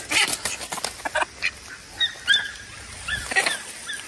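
Ducks giving scattered short calls as the puppy herds them, with a few brief sharp noises, the loudest near the end.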